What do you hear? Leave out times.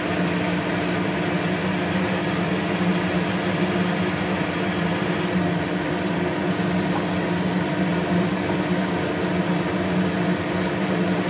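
Steady humming whir of a kitchen appliance's fan motor.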